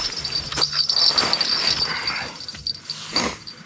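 Distant coyotes howling and yipping together in a high, wavering chorus that fades near the end, under louder rustling and knocking close by.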